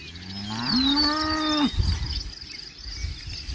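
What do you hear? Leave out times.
Cattle mooing in pasture.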